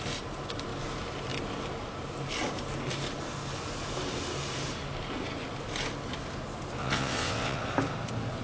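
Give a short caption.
Long wooden bagel boards knocking and scraping against the metal of a wood-fired bagel oven, over a steady low kitchen hum.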